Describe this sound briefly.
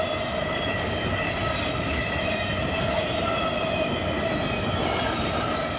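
Locomotive air horn on an approaching train: a short toot.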